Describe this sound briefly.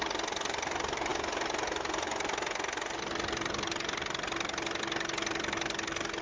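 1920 Case 22-40 cross-motor tractor's 10.5-litre four-cylinder kerosene engine running steadily under load, pulling a six-bottom plow through the soil.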